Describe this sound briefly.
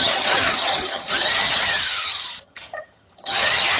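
Corded electric drill boring into the wooden edge of a door to make the pocket for a mortise lock.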